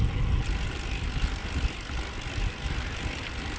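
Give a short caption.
Wind buffeting a moving cyclist's microphone.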